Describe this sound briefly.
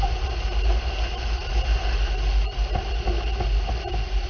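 Wind buffeting the camera microphone and water rushing past the hulls of a Hurricane 5.9 Sport catamaran sailing at speed, with steady tones running underneath.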